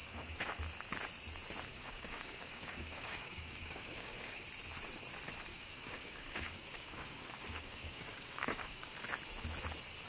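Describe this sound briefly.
Steady, loud, high-pitched chorus of summer cicadas.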